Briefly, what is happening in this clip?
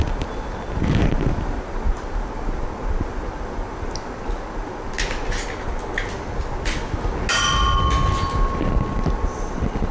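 Handling noises from moving a large plastic statue and the camera on a tabletop: a few soft knocks and rubs.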